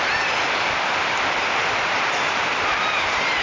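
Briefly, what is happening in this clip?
Steady rushing outdoor background noise.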